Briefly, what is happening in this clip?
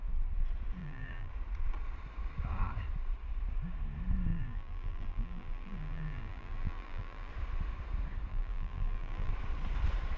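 Whitewater rapids rushing around an inflatable kayak under a heavy low rumble.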